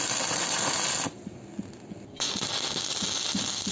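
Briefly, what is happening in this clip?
Stick (MMA) arc welding with a DC inverter welder on steel angle iron and plate.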